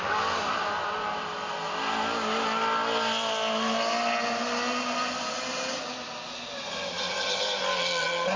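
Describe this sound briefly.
Opel Ascona 400 rally car's four-cylinder engine at full throttle on a hill climb, its pitch rising and dropping again and again as it changes gear through the bends.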